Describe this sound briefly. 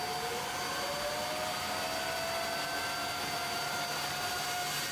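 WhatsMiner M1 Bitcoin ASIC miner and its P3 power supply powering on.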